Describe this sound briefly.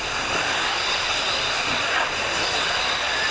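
A field of 1:8-scale electric off-road RC buggies racing on a dirt track: a steady mix of high-pitched whines from their brushless electric motors over a haze of tyre and dirt noise.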